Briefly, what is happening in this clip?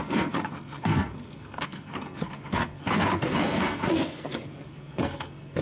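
Cardboard boxes being hooked, dragged and tipped over with a long-handled grabber pole inside a metal dumpster: irregular knocks and thuds with cardboard scraping and rustling.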